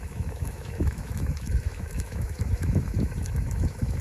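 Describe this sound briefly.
Hot oil bubbling and crackling around battered yellow perch frying in a pot on a propane cooker, with scattered sharp pops.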